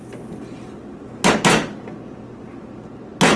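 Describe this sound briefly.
Spatula knocking against the rim and sides of an enamelled stockpot while the pot is scraped down: a pair of sharp knocks, a single one, another pair.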